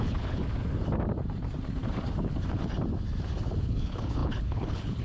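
Heavy wind noise buffeting the microphone of a downhill mountain bike ridden at speed, with a steady run of knocks and rattles from the bike over rough trail.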